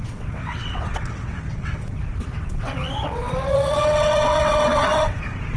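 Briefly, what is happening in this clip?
Brahma chickens calling while they feed.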